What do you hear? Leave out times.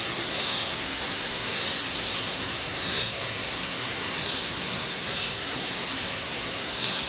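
Steady rain falling on forest foliage and wet pavement, an even hiss.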